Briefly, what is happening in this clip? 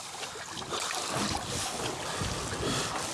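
Wind buffeting the microphone over water lapping against the hull of a small open boat at sea, with a few faint knocks.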